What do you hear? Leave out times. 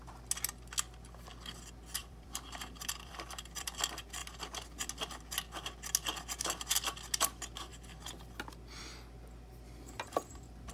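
Small metal clicks and rattles of bolts, washers and nuts being handled and threaded by hand into a metal antenna mounting bracket, coming in scattered clusters.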